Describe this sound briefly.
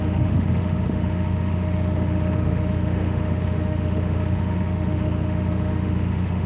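A narrowboat's diesel engine running steadily while under way, a constant low note with a fast even beat.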